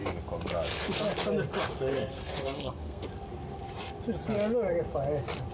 Ackerstraße, Wedding, Berlin, Deutschland - Berlin Wall Memorial, Ackerstraße, Berlin - Italian tourists enjoying a panoramic view on Berlin
Berlin Wall Memorial, Ackerstraße, Berlin - Italian tourists enjoying a panoramic view on Berlin.
[I used an MD recorder with binaural microphones Soundman OKM II AVPOP A3]
Berlin, Deutschland, European Union, 2 April, ~16:00